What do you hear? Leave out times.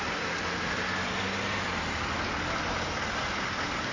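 Street ambience with passing vehicle traffic: a low engine hum in the first part.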